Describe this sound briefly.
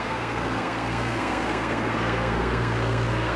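Mahindra Arjun Novo 605 tractor's turbo diesel engine running steadily under heavy load, pulling a spring-tine cultivator through soil. The engine note shifts down slightly a couple of times in the later part.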